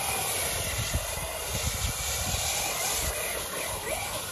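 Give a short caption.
Losi Super Rock Rey RC truck's electric motor and drivetrain whining, the pitch rising and falling again and again as the throttle is worked while it drives across the ice.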